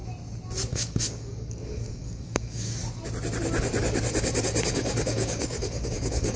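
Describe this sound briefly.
Colored pencil scratching on sketchbook paper.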